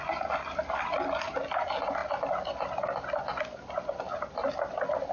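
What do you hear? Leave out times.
Wire whisk beating egg yolks and sugar in a glass bowl over a hot water bath, a zabaglione being whipped: rapid, continuous clicking and scraping of the wires against the bowl.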